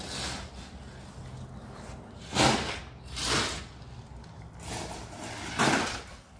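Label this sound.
gravel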